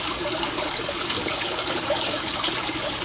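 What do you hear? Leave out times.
Steady trickle and splash of running water in a goldfish pond.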